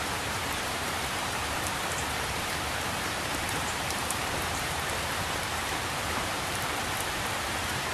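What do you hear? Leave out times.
Steady rain: an even, unbroken hiss with occasional sharper drop ticks.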